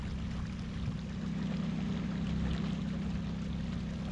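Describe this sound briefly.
40-horsepower outboard motor running steadily at low trolling speed, a constant low hum with water washing behind the boat.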